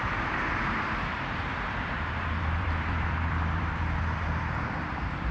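Steady outdoor night ambience: a constant hiss with a low hum underneath, unchanging throughout.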